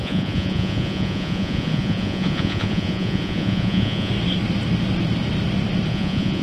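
Steady low machine hum with a constant hiss underneath.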